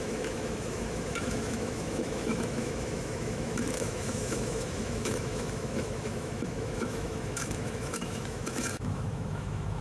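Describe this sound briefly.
Syrup at a rolling boil in an aluminium pot, a steady bubbling hiss, while a metal spoon stirs it and clicks against the pot about a dozen times at irregular moments.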